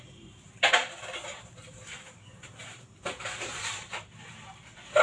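Hands squeezing and folding sticky bread dough over a paper plate: a few short, noisy squishing and rustling bursts, the loudest about a second in.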